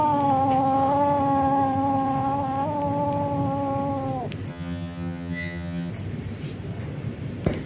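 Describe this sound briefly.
Young cat yowling in a fight standoff.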